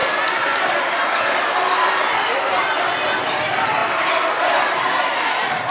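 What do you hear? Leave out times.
Gymnasium sound during basketball play: a ball bouncing on the court and the voices of a crowd echoing in the hall, with short sharp impacts and a few brief high squeaks scattered through it.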